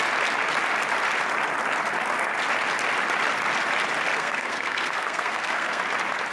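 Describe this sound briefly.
A crowd applauding.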